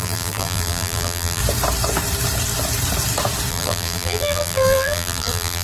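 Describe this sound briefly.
Cut tomatoes and leftover mapo tofu sizzling steadily in a frying pan, with small taps and scrapes as wooden chopsticks stir them.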